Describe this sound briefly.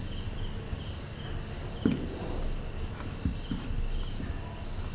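Crickets chirping steadily.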